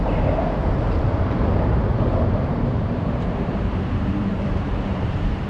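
Steady low rumble of city street traffic, with a faint engine hum coming in about halfway through.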